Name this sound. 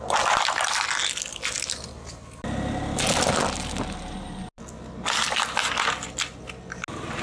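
car tyre crushing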